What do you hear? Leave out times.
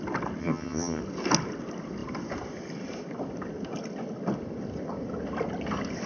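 Scattered knocks and clicks of a fish and gear being handled on a plastic sit-on-top kayak.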